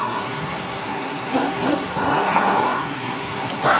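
Dog whining softly: one faint whine, rising then falling in pitch, a little over two seconds in.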